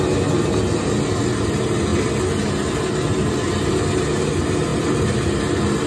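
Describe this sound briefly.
Power-vent water heater's blower fan running with a steady whooshing hum.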